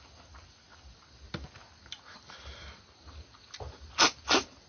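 A person eating by hand: faint chewing and small mouth clicks, then two quick, loud, sharp sucking intakes of air close together about a second before the end.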